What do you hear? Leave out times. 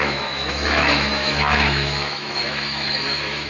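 Align T-Rex 700E electric RC helicopter flying overhead: a steady high motor and drivetrain whine over the low drone of its rotors.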